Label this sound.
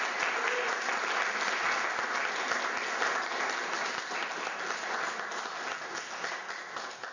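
audience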